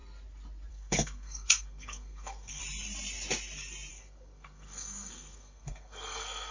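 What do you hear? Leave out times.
A man vaping an e-cigarette: several long, breathy draws and exhales of vapour.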